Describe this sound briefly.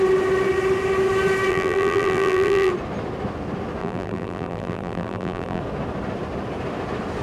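Steam locomotive 464.202 running at speed, heard from the cab: a steady running rumble with scattered sharp clicks from the wheels over the rails.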